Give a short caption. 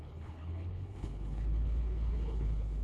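Inside a double-decker bus.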